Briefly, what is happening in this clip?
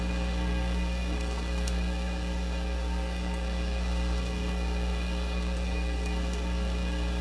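Steady electrical mains hum with a dense stack of overtones, interference picked up in the recording, with a few faint clicks along the way.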